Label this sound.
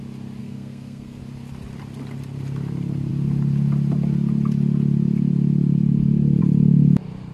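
engine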